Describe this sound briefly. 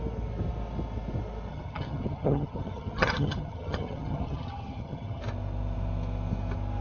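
John Deere 35G compact excavator's diesel engine running under the hydraulics while the bucket digs a test hole in soil, with a whine that shifts in pitch as the arm moves. Several sharp clanks come through.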